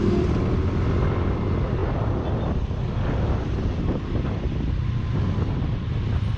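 Wind buffeting the microphone over the steady running of a small motor scooter and its road noise while riding.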